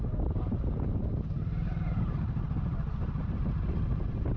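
Motorcycle engine running steadily while riding along, with a heavy low rumble of wind on the microphone.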